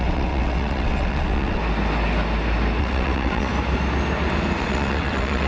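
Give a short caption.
A diesel-hauled passenger train running past on the near track, its wheels clicking over the rail joints.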